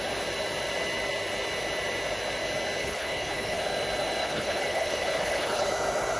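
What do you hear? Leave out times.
Embossing heat gun switched on with a click.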